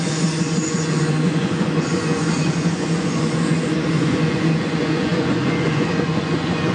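Double-stack intermodal freight cars rolling past on the rails: a steady, even rumble of wheels on track.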